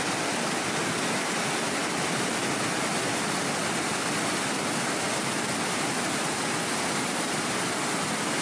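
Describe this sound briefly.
Steady rush of a wide waterfall in heavy flow, the water crashing onto a rocky ledge below.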